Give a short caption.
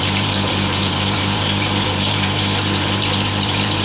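Reef aquarium equipment running.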